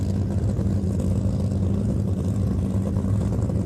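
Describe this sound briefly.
Drag racing car's engine idling loudly and steadily, a deep even note that neither revs up nor drops away.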